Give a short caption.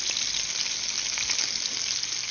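Sea scallops searing in hot oil in a pan, a steady sizzle.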